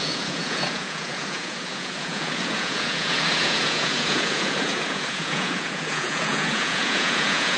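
Small surf washing onto a sandy beach: a steady hiss of breaking waves that swells a little a couple of times.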